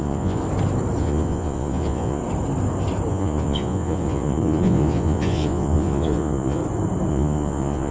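Insects in the forest canopy trilling in one steady, high-pitched drone over a low, even background noise.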